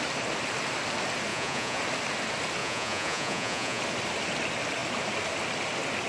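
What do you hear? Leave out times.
Rocky mountain stream rushing over boulders and small cascades: a steady, even rush of water.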